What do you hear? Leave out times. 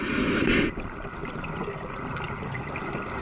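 Underwater sound heard through an action camera's waterproof housing.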